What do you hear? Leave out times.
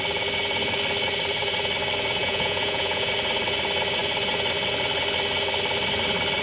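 Reefbot automated aquarium water tester running its small internal pumps and motors mid-test, a steady mechanical whir with a faint constant hum and no breaks.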